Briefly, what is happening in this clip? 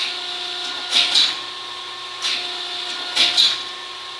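Industrial plastics-processing machine running with a steady whine of several tones, its pitch stepping down and back up several times.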